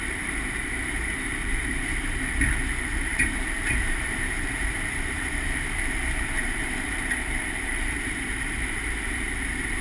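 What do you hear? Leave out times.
Chevrolet SSR with a supercharged 454 LSX V8 driving at a low, steady speed: exhaust rumble mixed with tyre and wind noise on an exterior-mounted microphone.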